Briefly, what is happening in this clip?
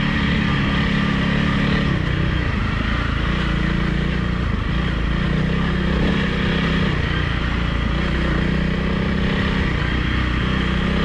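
Honda CRF300 Rally's single-cylinder four-stroke engine running as the bike rides along, its pitch rising and falling with the throttle.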